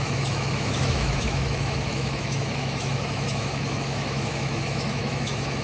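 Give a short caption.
Mitsubishi PS120 dump truck's diesel engine running steadily with a low, even hum as the truck tips its sand load with the bed raised.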